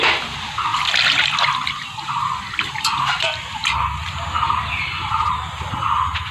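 Water splashing and trickling as a steel cup scoops from a plastic bucket and pours over small fish in a steel bowl, with a few sharp metal clinks about three seconds in. A short call repeats about twice a second in the background.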